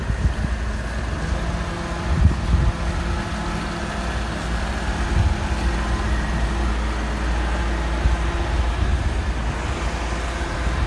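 Street ambience: a low steady rumble with the faint hum of a vehicle engine running, and a couple of low bumps about two and a half seconds in.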